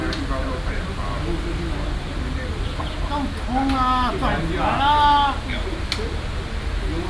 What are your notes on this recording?
In the square of the temple, Old man, Traffic sound, bird, Play chess and chat